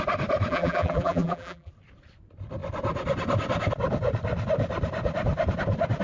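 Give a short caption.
Fine-toothed hand saw cutting wood in quick back-and-forth strokes, in several runs broken by short pauses as the blade is repositioned.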